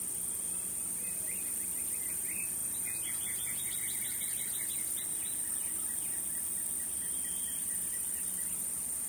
Fayette County, TX, USA - Sunday Dusk Arc: Ledbetter Ranch
Recorded at sundown from the balcony of a ranch home in Ledbetter, TX. Recorded with a Marantz PMD661 and a stereo pair of DPA 4060's.
23 June, 08:00